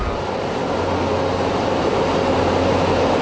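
Steady drone of heavy machinery on an offshore construction pontoon, with a few faint held tones, growing slightly louder.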